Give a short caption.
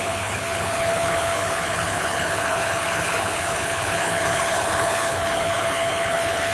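Vacuum cleaner running steadily, its nozzle sucking up dust brushed from an air conditioner's filters: an even rush of air with a steady whine over it.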